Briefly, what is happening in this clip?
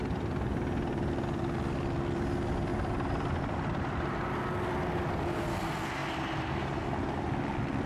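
Eurocopter AS350 single-engine helicopter hovering with an external load slung on a long line: loud, steady rotor noise and engine hum.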